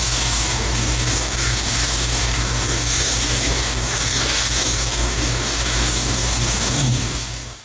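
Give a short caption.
Kitchen tap water running onto cooked spaghetti in a stainless steel colander in a metal sink.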